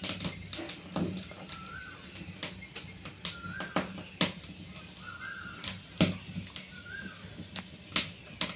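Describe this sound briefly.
Wood fire of thin dry twigs crackling: irregular sharp pops and snaps, some loud and some faint, coming in quick clusters at times. A few faint short chirps sound now and then.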